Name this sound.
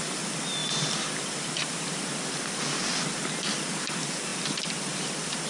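clicks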